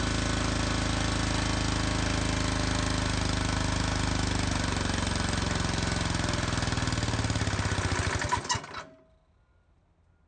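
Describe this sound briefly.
Honda GC160 single-cylinder horizontal-shaft engine running unloaded with its oil drained.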